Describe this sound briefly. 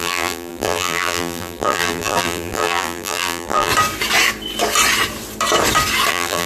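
Semolina being stirred and scraped around a pan as it roasts in hot ghee.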